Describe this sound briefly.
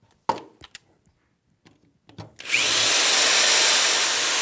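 Electric drill with a 1/8-inch bit drilling out the stamped pins that hold a corner key in an aluminium screen-window frame.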